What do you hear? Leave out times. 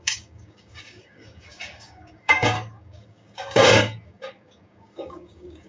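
Stainless steel wire whisk stirring a thick marinade paste in a glass bowl, the wires clinking and scraping against the glass.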